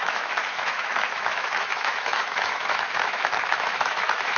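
Large audience applauding, many hands clapping at once, steady and sustained.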